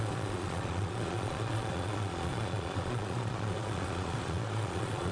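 Helicopter running on the ground before takeoff: a steady low drone with several thin, steady high whining tones over it, without rising or falling.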